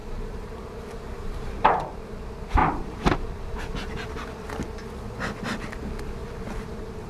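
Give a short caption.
Honeybees buzzing around an opened hive: a steady hum that holds one pitch.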